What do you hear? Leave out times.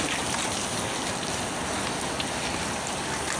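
Long-handled wash brush scrubbing a car's wet bodywork and being dipped into a bucket of soapy water: a steady scrubbing noise with scattered small knocks and splashes.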